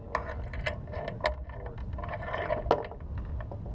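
Sailboat winch ratchet clicking: a handful of sharp, irregular metallic clicks.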